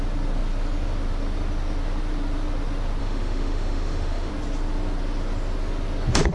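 Steady low hum with hiss, then a refrigerator door swung shut with a single thump near the end.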